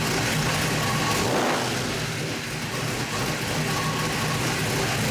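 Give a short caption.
A 540 cubic-inch Mopar B1 big-block V8 with 2-inch headers running on an engine dynamometer at a steady speed.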